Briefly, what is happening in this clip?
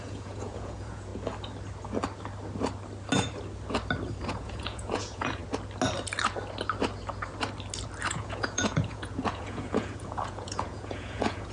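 Close-up eating sounds: a person chewing and slurping spoonfuls of es teler, an iced fruit dessert in coconut milk, with many short sharp clicks of a metal spoon against a ceramic bowl.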